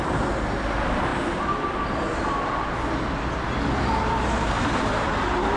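City street traffic: steady road noise with a low rumble from passing cars.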